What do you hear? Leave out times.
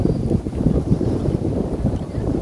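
Wind buffeting an outdoor microphone.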